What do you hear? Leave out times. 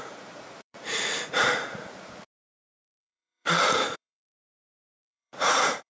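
A man breathing hard after waking from a nightmare.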